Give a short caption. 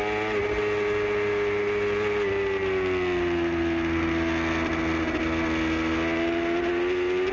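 Racing motorcycle engine at high revs, heard from the bike itself, with brief dips in pitch at gear changes.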